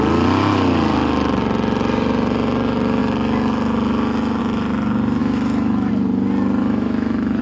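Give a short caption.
Off-road vehicle engine revving hard under load in a sand pull.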